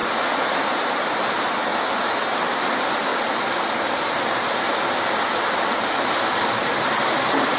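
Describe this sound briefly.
Heavy rain falling.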